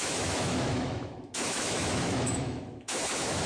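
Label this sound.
rifle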